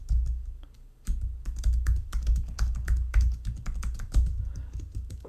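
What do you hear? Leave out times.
Typing on a computer keyboard: rapid runs of keystroke clicks.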